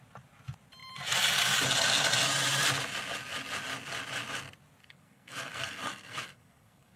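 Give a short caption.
Small electric motors of a LEGO Technic car whirring through plastic gears in several runs.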